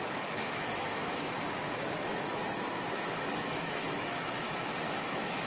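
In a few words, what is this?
train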